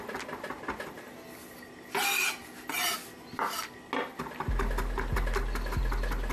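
Chef's knife mincing garlic on an end-grain wooden cutting board: a fast, even run of blade taps. About two seconds in it breaks for two scrapes, as the garlic is gathered into a pile, and two sharp knocks, then the rapid chopping picks up again.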